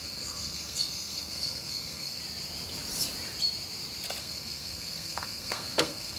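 Steady high-pitched insect chorus, with several sharp clicks of a camera shutter scattered through it.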